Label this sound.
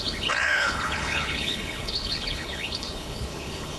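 crow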